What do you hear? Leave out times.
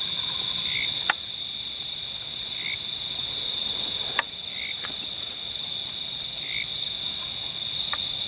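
Night chorus of crickets and other insects, a steady high-pitched trill.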